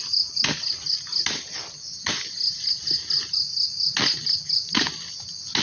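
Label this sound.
palm fruit bunch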